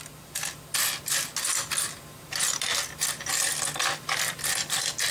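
Loose plastic LEGO pieces clattering and clicking on a tabletop as a hand rummages through a pile of them, in repeated bursts that begin under half a second in.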